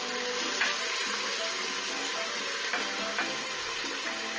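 Chopped onions sizzling in hot oil in a pot, stirred with a wooden spatula that scrapes and knocks against the pan a few times.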